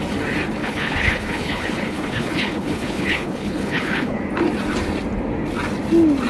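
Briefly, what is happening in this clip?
Cow being milked by hand.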